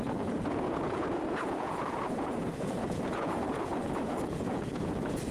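Steady rushing of wind on the microphone over the running noise of a moving electric passenger train, heard from an open coach door. A few sharp clicks from the wheels near the end.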